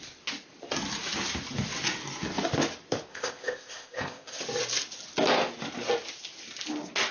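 Cardboard box being opened and unpacked: cardboard sliding and scraping, plastic wrapping rustling, and accessories knocked down onto a table in short, irregular clatters, the loudest a little past halfway.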